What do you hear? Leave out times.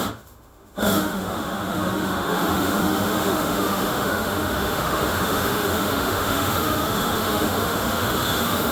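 Propane wand torch burning with a steady roar as its flame is swept over plywood to char the grain.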